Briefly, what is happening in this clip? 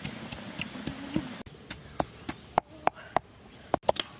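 Pestle pounding in a small mortar.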